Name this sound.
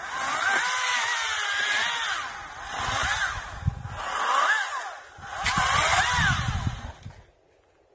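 chainsaw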